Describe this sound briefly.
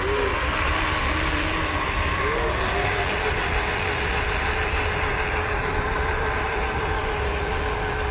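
WPL B16 RC 6x6 truck's electric motor and gearbox whining steadily as it drives under load, over a constant low rumble.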